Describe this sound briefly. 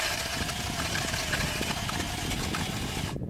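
Cordless drill spinning an ice auger, boring a hole through lake ice.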